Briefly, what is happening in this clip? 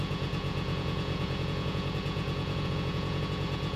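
Cuyuna air-cooled twin-cylinder two-stroke engine running on a stand.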